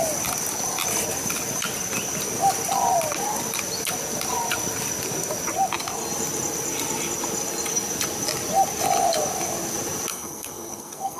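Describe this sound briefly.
Forest birds calling in short, repeated curving phrases over a steady high-pitched whine.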